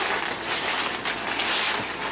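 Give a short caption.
Package wrapping being handled on a lap, rustling in several bursts.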